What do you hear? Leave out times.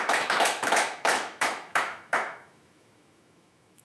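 A small group clapping: a few sparse claps that fill in to steady applause.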